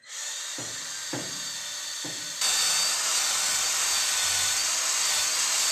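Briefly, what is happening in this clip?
Electric drill with a small abrasive disc scouring crud off an engine block's exhaust-manifold mounting face.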